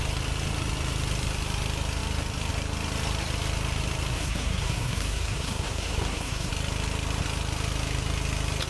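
Small engine running steadily at an even speed, with no change in pace.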